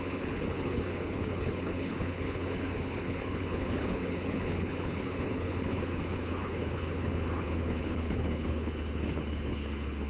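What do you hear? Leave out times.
Triumph Explorer motorcycle's three-cylinder engine running steadily on the move, under a constant rush of wind and road noise.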